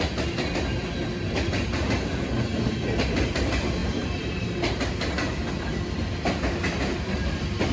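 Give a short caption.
Freight train of covered hopper cars rolling past close by: a steady rumble of wheels on rail with a dense run of clicks and clacks as the wheels pass over rail joints.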